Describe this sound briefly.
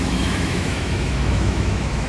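Road traffic going by: a steady low rumble, with passing vehicles swelling up and fading several times.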